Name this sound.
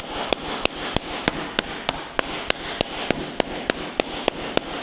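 slapper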